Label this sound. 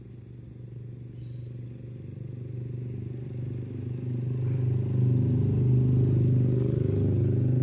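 road traffic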